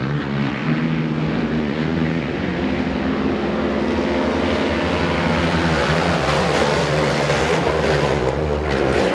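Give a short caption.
Several speedway racing quads' engines running hard as the quads race round the track, the mixed engine notes rising and falling together through the corners and straights.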